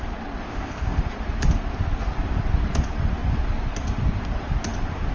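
Keystrokes on a computer keyboard: a dozen or so separate, irregular clicks over a steady low background hum.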